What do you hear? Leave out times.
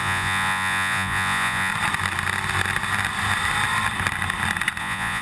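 IMCA stock car's V8 engine running hard at racing speed, heard from inside the cockpit, with the in-car camera rattling throughout.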